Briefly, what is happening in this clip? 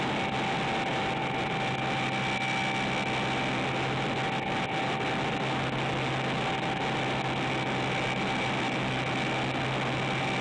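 Electric motor and propeller of a HobbyZone Super Cub RC plane in flight, heard close up from a camera mounted on the plane: a loud, steady whine over rushing air, its higher tone shifting slightly in pitch now and then.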